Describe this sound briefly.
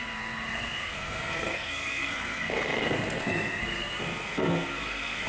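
Handheld electric mixer running, its beaters whirring through batter in a stainless steel bowl, with a steady motor hum that wavers slightly in pitch. The beaters knock against the bowl now and then.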